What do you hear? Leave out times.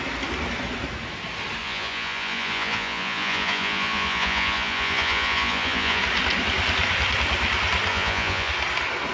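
Hornby OO gauge Class 370 APT model train running along the layout track: a steady whirr of motor and wheels on the rails with a fast low rattle.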